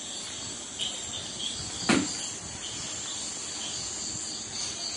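Steady high-pitched chirring of insects, with a single sharp knock about two seconds in.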